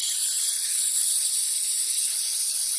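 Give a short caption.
Compressed air hissing steadily from a tire inflator chuck held on the valve stem of a bottle of transmission fluid, pressurising the bottle to force the fluid out through a hose into the transmission pan. The hiss is loud and high.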